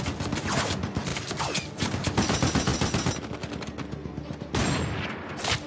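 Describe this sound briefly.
Battle gunfire.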